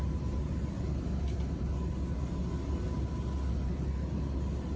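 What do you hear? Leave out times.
Turboprop engines and propellers droning steadily, heard inside the aircraft cabin: a deep hum with a thin steady tone above it.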